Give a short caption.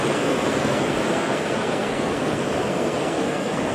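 Steady rushing of a river in flood, its swollen, muddy water running fast.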